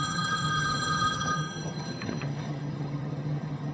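Mobile phone ringtone sounding for an incoming call: a chord of steady high tones lasting about two seconds, then cut off, followed by a few faint clicks.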